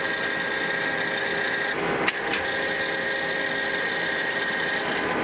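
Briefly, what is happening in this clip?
TOS SUS 63 geared-head lathe running, its headstock gears whining in a dense set of steady tones.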